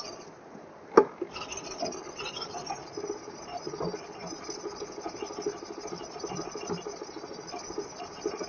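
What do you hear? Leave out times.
A sharpening stone on a guided sharpening system is drawn in repeated rasping strokes along the edge of an M390 steel chef's knife, grinding the bevel.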